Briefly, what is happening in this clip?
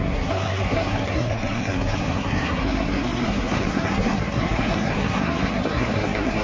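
Sonalika DI 60's four-cylinder diesel engine running steadily under load as the tractor pulls a cultivator through dry soil.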